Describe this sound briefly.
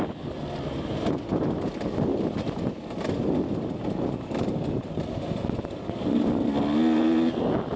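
KTM 150 SX two-stroke dirt bike engine under hard riding, revving up and easing off several times as the rider accelerates and shifts, the pitch climbing in repeated sweeps.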